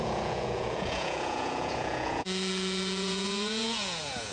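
Gas chainsaw held at full throttle, starting suddenly about halfway through, then its revs falling away as the throttle is let off. Before that, a steady mix of engine noise.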